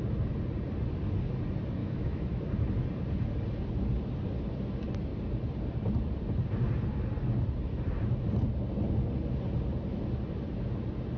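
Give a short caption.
Steady low rumble of a vehicle's tyres rolling over a road or bridge deck while driving.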